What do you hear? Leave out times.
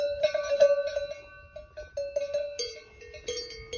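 Cowbells on grazing cows' collars clanking irregularly as the animals move their heads to crop grass, at least two bells of different pitch ringing together.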